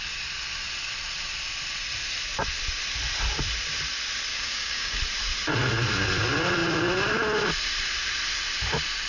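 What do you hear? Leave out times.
Steady rushing hiss of a waterfall, with a few scattered knocks.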